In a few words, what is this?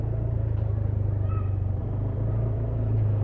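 vehicle engine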